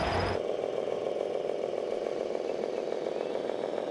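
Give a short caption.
1/14-scale RC construction model running.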